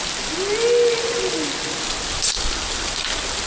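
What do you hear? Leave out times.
Rain falling steadily, with water noise that shifts between shots.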